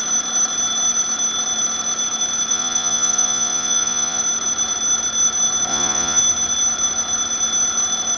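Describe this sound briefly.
Railroad crossing warning bell ringing steadily and without a break.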